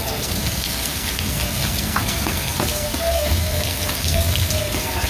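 Steady heavy rain falling, with the sharp ticks of drops landing close by.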